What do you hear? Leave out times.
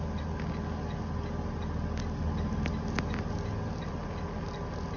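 Cummins ISB 6.7-litre diesel of a school bus heard from inside the cab.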